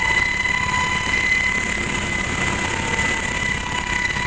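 Helicopter turbine engines and rotor heard from inside the cabin in flight: a steady drone with a constant high whine over it.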